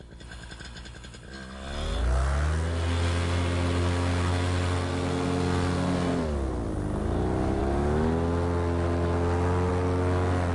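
Paramotor engine and propeller idling, then throttled up to full power for the takeoff run about one and a half seconds in, running loud and steady; the pitch sags and climbs back to full power about halfway through.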